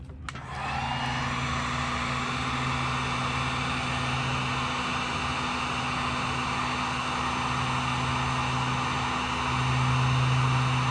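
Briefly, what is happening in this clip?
Electric heat gun switched on and running steadily, its fan blowing hot air to shrink heat-shrink tubing over a copper lug crimped onto a welding lead.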